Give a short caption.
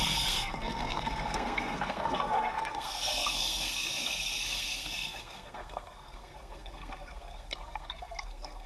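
Underwater breathing through a scuba regulator.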